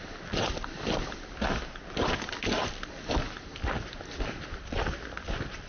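Footsteps of a person walking on a wet car park surface, a steady pace of about two steps a second, faint.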